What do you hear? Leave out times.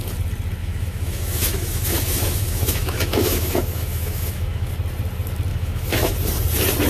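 Plastic bags and trash rustling and crinkling in irregular surges as they are rummaged through, with a few sharp clicks. A steady low hum runs underneath.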